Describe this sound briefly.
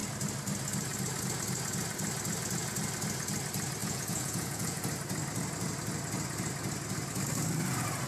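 1965 Harley-Davidson Panhead Electra Glide's V-twin engine catching on a kick start, its first start in three years.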